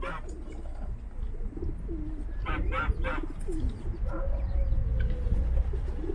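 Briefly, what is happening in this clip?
Pigeons cooing on and off.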